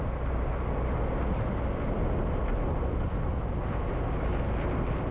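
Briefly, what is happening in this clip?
A heavy semi-truck on the road: a steady, deep engine drone mixed with tyre and road noise.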